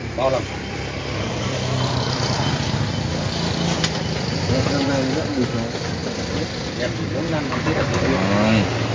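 Indistinct voices talking in the background over a steady low engine rumble.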